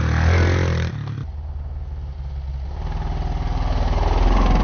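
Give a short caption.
Dirt bike engine revving hard as it rides past close by, with two loud surges.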